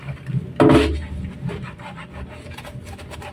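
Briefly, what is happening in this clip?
Sponge scrubbing a soapy plastic water-purifier filter housing: continual rubbing and scraping, broken by a few sharp knocks and clatters of the plastic as it is handled.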